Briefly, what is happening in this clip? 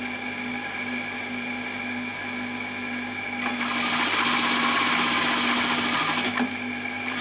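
Brother industrial sewing machine stitching fabric in several runs, its motor humming steadily in between.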